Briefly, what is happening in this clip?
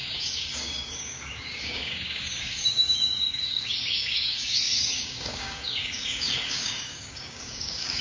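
Several domestic canaries singing at once: a dense, continuous chorus of fast trills and chirps.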